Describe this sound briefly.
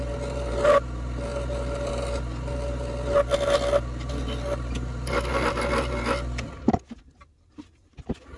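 A wood lathe runs with a steady motor hum while a turning tool scrapes and cuts a spinning epoxy-and-acrylic duck call blank to shape. The sound cuts out abruptly several times.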